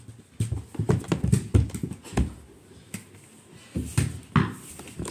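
Irregular thumps and knocks of an indoor mini-basketball game: a small ball bouncing and striking the door-mounted hoop and backboard.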